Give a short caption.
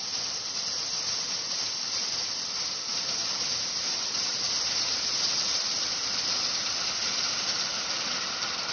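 Combine harvester cutting oilseed rape, its engine and threshing drum making a steady rushing hiss. The sound grows steadily louder as the machine approaches.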